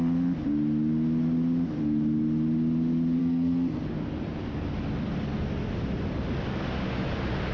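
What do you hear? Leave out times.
2005 Suzuki RM-Z250's single-cylinder four-stroke engine, ridden on a dirt track.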